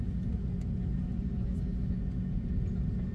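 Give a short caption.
Steady low rumble with a constant hum inside the cabin of an Airbus A330 rolling on the ground, from its Rolls-Royce Trent 700 jet engines and the aircraft moving over the pavement.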